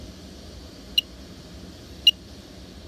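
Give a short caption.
Touchscreen heating and ventilation control panel giving three short, high-pitched beeps as it is tapped, each beep confirming a touch on the screen.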